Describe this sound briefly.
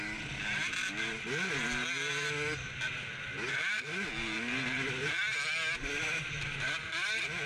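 Motocross bike engine on the move, revving up and falling back again and again through corners and straights, with wind noise on the bike-mounted microphone.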